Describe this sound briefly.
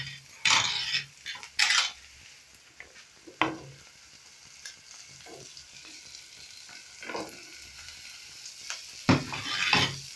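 A spatula stirring and scraping vegetables around a non-stick frying pan, with oil sizzling underneath in irregular strokes.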